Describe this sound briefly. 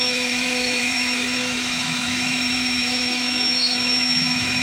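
CNC router spindle running with a steady whine as its small bit cuts carved grooves into a wooden door panel.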